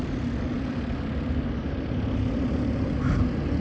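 Hovercraft engine and fan running with a steady low drone.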